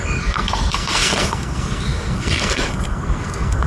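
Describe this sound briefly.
Scattered light clicks and knocks of small objects being handled.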